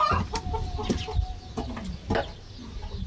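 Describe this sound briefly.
Chickens clucking with short drawn-out calls, broken by a few sharp knocks.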